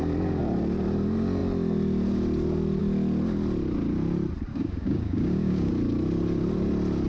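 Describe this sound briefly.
250cc Crossfire dirt bike engine pulling along a rough off-road trail.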